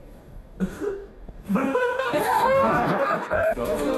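Voices of young men laughing and exclaiming in a loud burst that starts about two seconds in and lasts roughly two seconds, after a quieter start.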